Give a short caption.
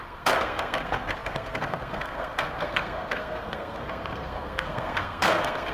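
Skateboard wheels rolling over concrete and paving, with three loud sharp cracks of the board slamming down.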